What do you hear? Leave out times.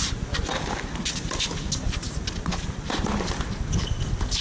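Tennis ball struck by racquets during a rally on a hard court.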